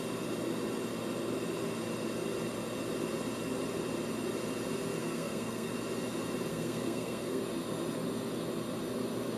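TIG welding arc burning steadily on a practice plate as filler rod is added to the puddle: a continuous hiss with a faint steady buzz.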